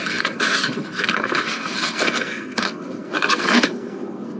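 Eating a Big Mac: chewing, with irregular crackling and scraping from the cardboard clamshell box and paper being handled.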